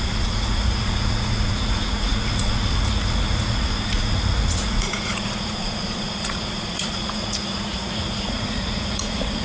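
Crickets chirring steadily, with a low hum underneath that stops about four and a half seconds in. A few light clicks of a spoon against dishes come near the end.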